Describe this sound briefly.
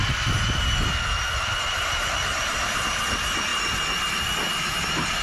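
Power ice auger drilling a hole through lake ice.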